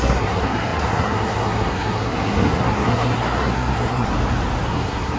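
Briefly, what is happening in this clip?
City street traffic: cars passing on the road, a steady wash of tyre and engine noise with a low rumble.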